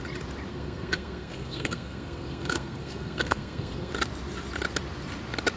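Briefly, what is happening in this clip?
SRM 9019 folding knife whittling a wooden stick: irregular sharp clicks and snaps as the blade bites into the wood and shaves it off.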